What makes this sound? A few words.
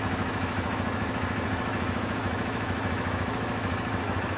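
motorcycle engine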